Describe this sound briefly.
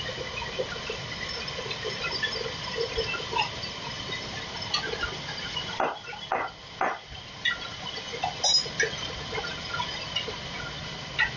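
Light clinks and taps of metal hand tools being handled on a band saw's table.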